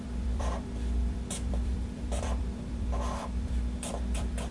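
Felt-tip marker scratching across notepad paper in a series of short strokes as lines of a circuit diagram are drawn, over a steady low hum.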